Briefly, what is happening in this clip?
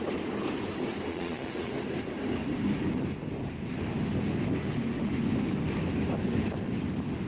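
CSX freight train of open-top gondola cars rolling past close by: a steady rumble of steel wheels on the rails with a clickety-clack of wheels over the track.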